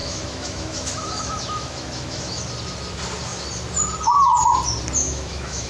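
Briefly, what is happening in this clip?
Local zebra dove (perkutut) singing in short cooing phrases.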